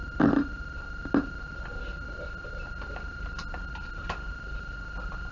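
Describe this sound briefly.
Sharp knocks and clicks from hands handling a computer speaker box and its cables.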